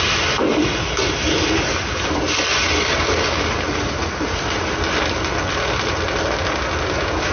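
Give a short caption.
Chicken and vegetable stir-fry sizzling in a wok.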